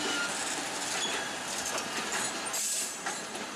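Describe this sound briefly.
Passenger coaches rolling past close by, their steel wheels clattering over the rail joints.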